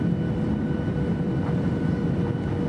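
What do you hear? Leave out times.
Cabin noise of a Boeing 737-800 on final approach, heard from a window seat beside its CFM56-7B engine: a steady deep rumble of engine and airflow, with a few held tones whining over it.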